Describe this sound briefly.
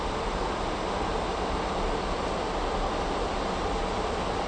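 Steady rushing noise of airflow and engines heard in the flight deck of an Airbus A300-600 in flight, even and unchanging.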